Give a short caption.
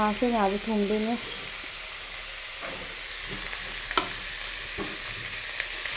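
Vegetables sizzling as they stir-fry in oil in a metal wok, with a spatula stirring and scraping them around the pan. A wavering pitched sound comes and goes several times over the sizzle.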